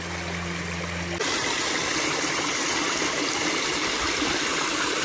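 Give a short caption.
Small mountain stream trickling and splashing over rocks.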